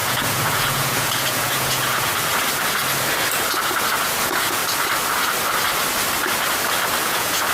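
Pen writing on paper: faint, irregular scratching of the tip as words are written out stroke by stroke.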